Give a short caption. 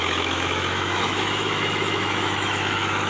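Fiat 480 tractor's four-cylinder diesel engine running steadily at low pace under load, towing a trolley heaped with sugarcane.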